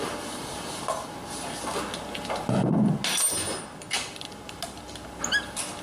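Metal clinks, clicks and knocks of a compression tester's hose and fittings being handled against a bare diesel cylinder head, with a heavier knock and a run of clinks about two and a half seconds in.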